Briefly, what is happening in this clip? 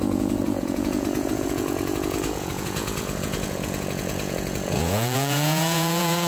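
Stihl MS 180 two-stroke chainsaw idling.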